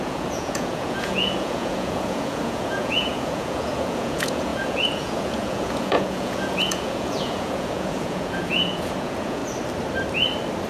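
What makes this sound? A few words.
frog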